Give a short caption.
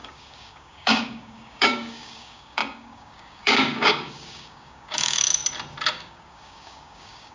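Hand socket ratchet clicking as a bolt is tightened.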